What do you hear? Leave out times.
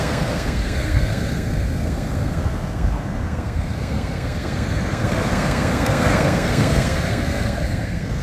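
Small waves breaking and washing up on a sandy beach.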